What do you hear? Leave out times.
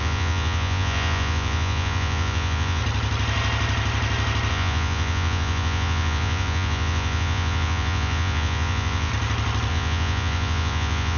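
Husqvarna Rider 1200 riding mower engine running steadily with a fast, even pulse. It is being run with the rear wheels raised to work fresh oil through the hydrostatic transmission.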